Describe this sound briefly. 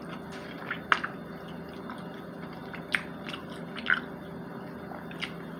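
Close-up eating sounds: wet smacks and sharp clicks of chewing and fingers handling saucy food, scattered irregularly, over a steady low hum.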